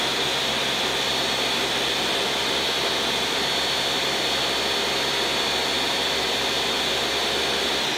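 Ninja Mega Kitchen System blender's 1500-watt motor running at full speed, blending vegetables into juice in the 72-ounce pitcher: a steady high whine over a rushing noise. Near the end it is switched off and the whine falls as the motor spins down.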